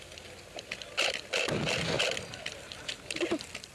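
Movement noise on a head-mounted camera: scraping and knocking as the wearer shifts through tall grass with gear. It is loudest in a cluster of sharp scrapes between about one and two seconds in.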